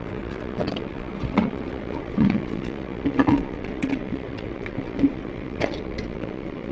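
Hard plastic containers and their blue snap-on lids being handled: irregular clicks and knocks as lids are pulled off and the containers are set down, over a steady hiss.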